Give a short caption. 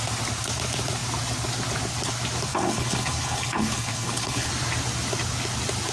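Squash fritters frying in oil in a wok over a low flame.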